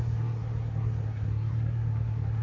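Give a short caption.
A steady low mechanical hum, like a motor running nearby, holding an even pitch throughout.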